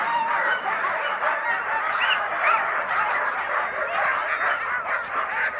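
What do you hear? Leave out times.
A team of harnessed sled dogs yelping, whining and howling all at once in an overlapping chorus, the excited clamour of dogs eager to run as they wait to start.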